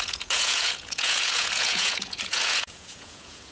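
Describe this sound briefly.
Clams in their shells being stirred in a metal wok with a spatula, the shells clattering and scraping against the pan in repeated bursts.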